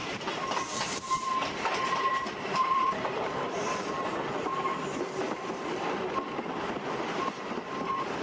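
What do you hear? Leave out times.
Manx Electric Railway tramcar running along the track, heard from on board: a steady rumble and clatter of the wheels on the rails, with scattered sharp clicks and a high tone that keeps coming and going.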